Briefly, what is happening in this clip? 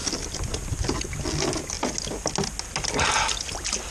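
Irregular sharp clicks and knocks on a fishing kayak as a string of freshly caught mackerel on a multi-hook feather rig is handled aboard.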